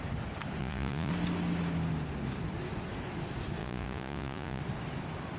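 Rushing river water with wind buffeting the microphone. A brief low hum rises and falls about a second in.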